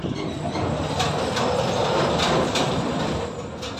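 A truck crossing a road bridge: a loud rumble with clattering knocks that builds about a second in, is loudest midway and fades near the end. The noise is loud enough to drown out speech.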